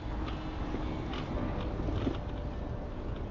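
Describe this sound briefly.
Wind rumble on the camera microphone and tyre noise as a Brompton folding bike rolls along a city street.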